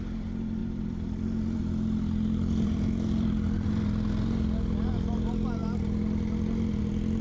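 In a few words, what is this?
motorcycle engine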